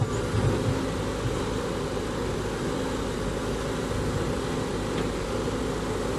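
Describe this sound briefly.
Backhoe loader's diesel engine running steadily.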